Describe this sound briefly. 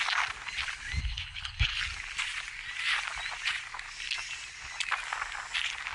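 Footsteps crunching on a crushed-gravel path and stone steps, a steady scatter of small crunches.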